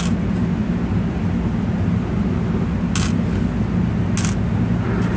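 Three small, sharp metallic clicks, the first the loudest, as small metal parts of a Miwa VM88 cam lock are handled and set down, over a faint steady low hum.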